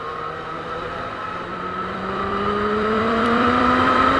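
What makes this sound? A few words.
motorcycle engine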